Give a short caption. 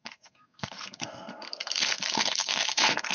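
Trading-card mega box and its foil card packs being unwrapped and torn open by hand.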